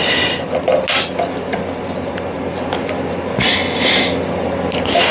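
A few light clicks and knocks from a heat-softened plastic Lambretta drip tray being pushed into place by hand, with short breaths in between.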